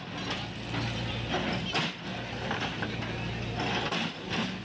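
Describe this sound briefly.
JCB backhoe loader's diesel engine running steadily while its bucket breaks up concrete steps.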